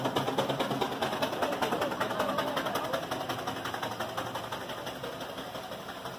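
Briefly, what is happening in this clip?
Steam traction engine pulling away.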